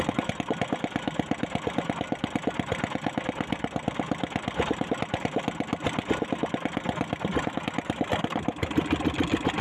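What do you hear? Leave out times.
Small boat engine running steadily at low speed, with a rapid, even putter.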